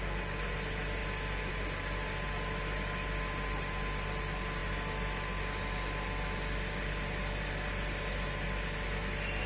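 Heavy construction machinery running steadily: a constant low drone with an even hum and a few steady tones, unchanging throughout.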